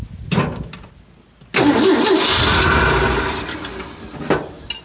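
1965 Ford fire truck's engine cranked on its starter and firing for about three seconds before dying away, with a clunk before it starts and a click near the end. The engine fires but will not keep running, with a fault in the ignition wiring.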